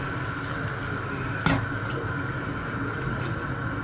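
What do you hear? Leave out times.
Turnip tops in a pot of boiling water on a gas hob, bubbling quietly under a steady hum, with a few light clicks.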